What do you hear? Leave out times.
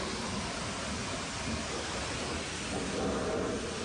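Pressure washer wand spraying a high-pressure water jet onto a car's wheel and tyre, rinsing off foam: a loud, steady hiss that starts abruptly.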